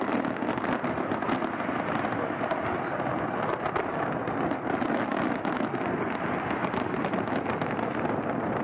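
Large aerial fireworks display: a dense, continuous barrage of bangs and crackling shells bursting over one another, with no break.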